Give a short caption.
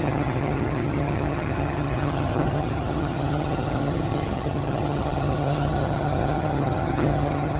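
Diesel engine of an Isuzu tractor truck running steadily as it pulls a flatbed trailer across a barge's deck and off down its ramp, with a few sharp clanks along the way.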